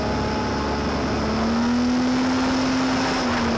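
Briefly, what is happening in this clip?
Snowmobile engine running at speed over a steady rush of noise.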